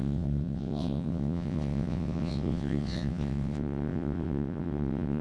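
Steady low engine drone and road noise heard from inside a car, a constant hum under a rumbling hiss.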